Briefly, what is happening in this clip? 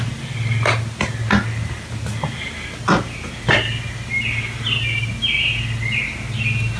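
Footsteps knocking irregularly on the wooden plank deck of a covered bridge.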